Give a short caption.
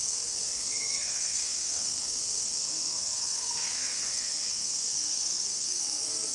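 Insects chirring in a steady, high-pitched drone.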